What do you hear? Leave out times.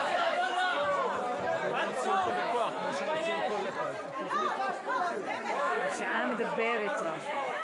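Many people talking over one another at once: a continuous din of overlapping voices, too tangled to make out single words.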